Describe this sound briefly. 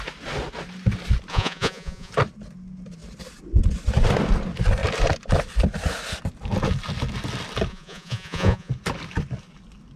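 Bubble wrap crinkling and cardboard packaging rustling as hands move about in a shipping box, with many small clicks and knocks.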